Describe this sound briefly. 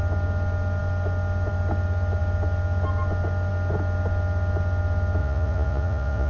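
Steady electrical hum, strongest low down.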